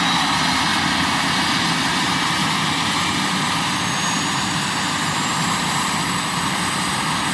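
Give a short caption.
Airbus EC145 helicopter's twin turboshaft engines running.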